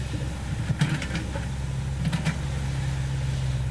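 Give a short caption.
CAT 307E2 mini excavator's diesel engine running steadily while it works, with scattered sharp clanks and knocks over the top.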